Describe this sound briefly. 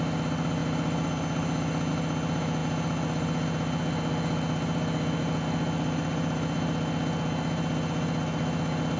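Front-loading washing machine on a 1200 rpm final spin, its motor and drum giving a steady high whine over a low hum.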